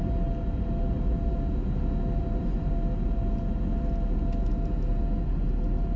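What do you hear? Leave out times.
Airliner cabin noise on the descent to landing: a steady low roar of engines and airflow with a constant hum riding on top.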